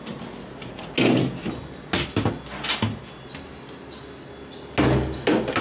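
Top cover of an LG washing machine being slid back and lifted off: a loud knock about half a second in, a rattle of smaller knocks a second later, and another loud knock near the end followed by more knocks and scrapes.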